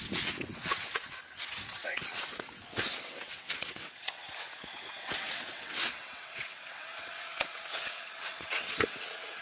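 Handling noise from the recording phone: scattered clicks, knocks and rustling as it is moved and rubbed, with no chainsaw running.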